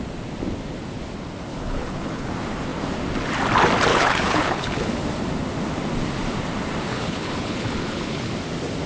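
Ocean waves and surf: a steady wash of sea noise, with a louder surge about three and a half seconds in.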